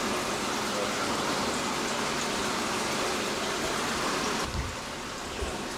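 Steady rushing noise like running water, which changes and drops a little about four and a half seconds in, with a few low thumps.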